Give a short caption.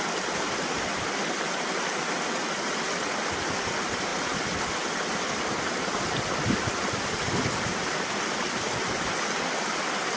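Steady rushing of a small upland stream running over rocks, with a couple of faint low buffets of wind on the microphone.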